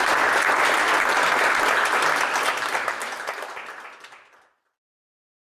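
Audience applauding, a dense patter of many hands that fades away over a couple of seconds and cuts to silence about four seconds in.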